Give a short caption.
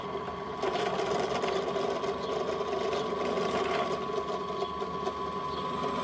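Pillar drill running with a steady motor whine while a twist bit cuts into a steel bar.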